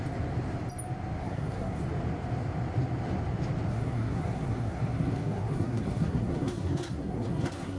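Airport automated people-mover train running, heard from inside the car: a steady rumble and running noise.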